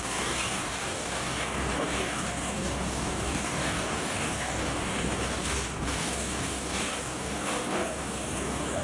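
Steady hiss of a fire hose jet spraying water onto a burning bus, over the low, even running of an engine underneath.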